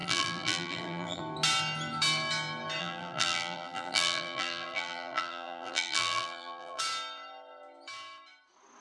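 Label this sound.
church bell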